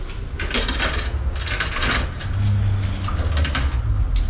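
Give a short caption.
Ratchet mechanism clicking in repeated short bursts, a stroke or a few at a time, with light metal handling noises in between.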